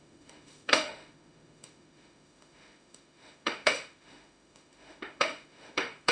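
Sharp clinks and knocks of kitchenware on a countertop, about seven in all: one loud knock about half a second in, then a cluster of them in the second half.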